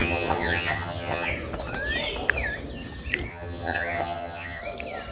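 Several birds chirping and calling over a quiet outdoor rumble, fading gradually, with a couple of sharp clicks about two and a half and three and a half seconds in.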